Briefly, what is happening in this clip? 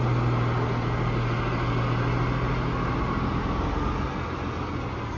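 Semi-truck diesel engines running as the rigs pull past one after another.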